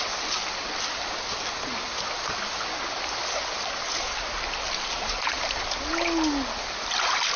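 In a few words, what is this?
water splashing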